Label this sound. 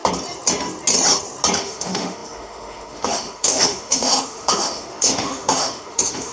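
spatula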